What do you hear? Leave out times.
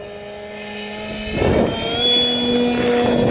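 Electric motor and 6x4 propeller of an RC foam model jet whining in flight.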